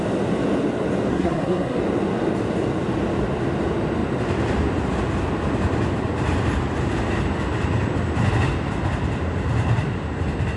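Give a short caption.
JR Hokkaido 721 series electric train pulling out of the station platform: motors and wheels run steadily as the cars move past, with wheel-on-rail clatter.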